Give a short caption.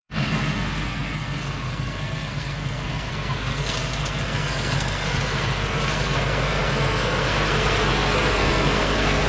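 Large farm tractor's diesel engine running steadily, with a dense rushing machinery noise over a constant low hum.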